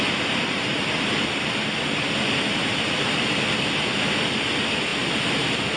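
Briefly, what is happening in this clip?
Buckwheat grading and shelling machinery running: a steady, even rushing noise that does not change.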